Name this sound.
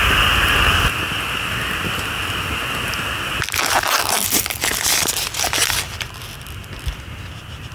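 plastic packaging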